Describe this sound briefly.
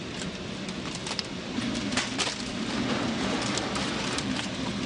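Clear plastic vacuum bag crinkling and rustling in gloved hands as a pork belly slab is slid into it and laid in a chamber vacuum sealer, with many short crackles, over a steady low hum.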